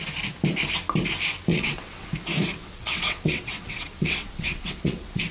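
Felt-tip marker writing on a sheet of paper on a wall: short scratchy strokes, each with a light tap as the tip meets the paper, about two a second.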